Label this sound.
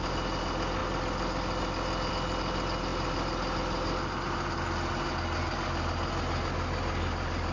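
engine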